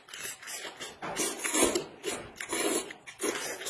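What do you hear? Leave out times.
Close eating sounds: noodles slurped and corn on the cob bitten and chewed, in quick irregular smacks and slurps.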